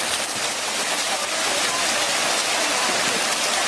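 Steady, dense splashing of a large pack of open-water swimmers, many arms and legs churning the lake surface together.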